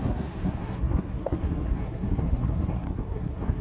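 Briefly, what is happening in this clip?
Wind buffeting the microphone of a camera on a moving road bike, a steady low rumble of air noise at riding speed with scattered small knocks.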